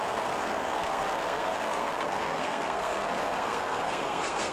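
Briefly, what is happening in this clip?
Passenger train of double-deck coaches hauled by an electric locomotive passing close by, a loud, steady rumble and hiss of wheels on the rails.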